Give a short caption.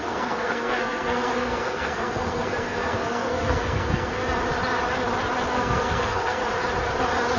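Honeybees buzzing in a steady, continuous hum as many fly in and out of the hive entrance.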